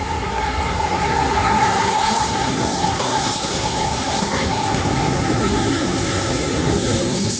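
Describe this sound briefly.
BNSF freight train with diesel locomotives passing close by.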